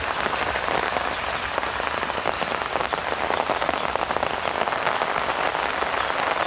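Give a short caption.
Heavy rain pouring steadily, a dense even patter.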